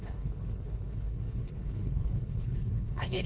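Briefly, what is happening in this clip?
Steady low rumble of a car's engine and tyres heard from inside the cabin while driving on a city street, with a few stretches of quiet talking.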